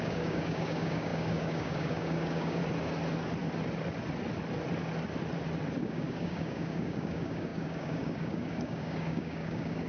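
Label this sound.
engine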